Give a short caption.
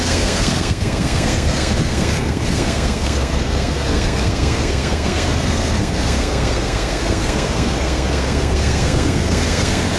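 Fast-flowing floodwater rushing and churning over a road, a steady loud wash of water noise, with wind rumbling on the microphone.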